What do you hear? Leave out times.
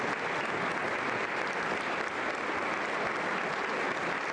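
Large audience applauding steadily in a standing ovation.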